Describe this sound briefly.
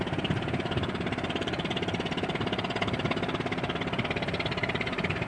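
Ship's engines running with a steady mechanical drone.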